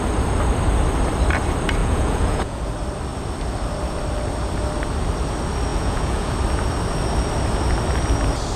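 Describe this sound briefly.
Outdoor background sound: a steady high insect buzz over a low rumble.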